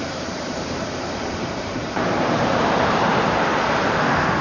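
Wind rushing over the camera microphone while riding a road bike, a steady noise that suddenly gets louder about two seconds in.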